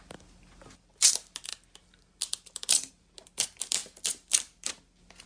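Plastic shrink-wrap on a sealed smartphone box crinkling as the box is handled and turned over. It comes as a run of short, sharp crackles and ticks starting about a second in.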